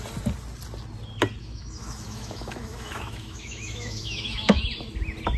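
Birds chirping outdoors, with a few sharp clicks of handling, the loudest a little before the end, over a steady low rumble.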